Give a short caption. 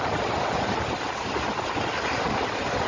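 A PKP Cargo ET22 electric locomotive passes with a long freight train of loaded open wagons: a steady rumble and clatter of wheels on the rails.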